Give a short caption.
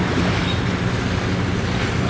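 Steady low engine drone of a Japan Coast Guard patrol ship passing close by, over wind and water noise.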